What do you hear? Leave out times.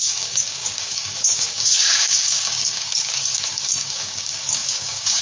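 Beetroot and chicken balls deep-frying in hot oil.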